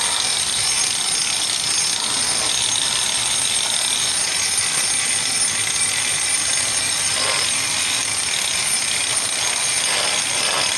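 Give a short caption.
Electric angle grinder with a diamond cup wheel running steadily, the wheel grinding paint off a concrete wall: a high motor whine over the rasp of diamond segments on concrete.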